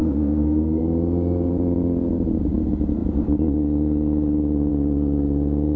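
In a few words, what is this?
motorcycle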